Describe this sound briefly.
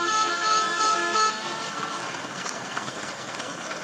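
Diesel locomotive horn.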